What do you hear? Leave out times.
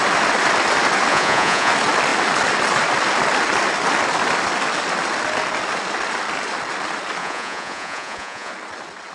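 Audience applauding.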